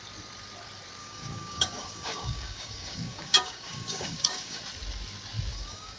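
A slotted metal spoon stirs chicken with sliced peppers and onions in a large metal pan, with several sharp clinks of the spoon against the pan over a faint sizzle of frying.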